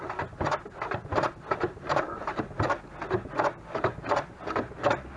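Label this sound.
hand plane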